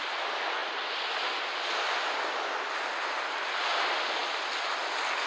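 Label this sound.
lake waves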